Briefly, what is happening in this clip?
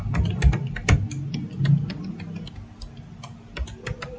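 Computer keyboard being typed on.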